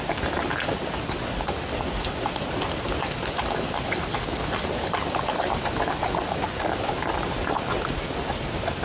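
A dog eating soft chopped fruit, vegetables, egg and meat from a wooden bowl: irregular wet chewing, smacking and clicking of mouth and nose in the bowl, busiest past the middle, with a dull thump near the end.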